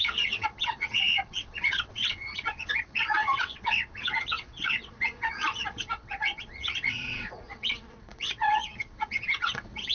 Soundscapes > Nature
Pintades Donzy Le National 2
A bunch of guinea fowls emitting their strange chuckles. Recorded at Donzy-Le-National, Bourgogne, France, may 2025 EM272 mics, mono-ish recording.
pintade, guinea-fowl, chuckle, farm